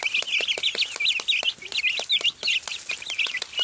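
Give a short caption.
A flock of young chicks peeping continuously, with many short sharp taps of beaks pecking at loose soil close by.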